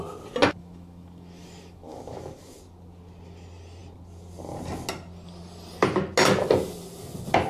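A steel blade scraping and paring wood in a hinge rebate cut into a hardwood door-frame stile, with sharp metallic clinks of hand tools being picked up and set down on the workbench, loudest in a cluster about six seconds in. A faint steady low hum runs underneath through the middle.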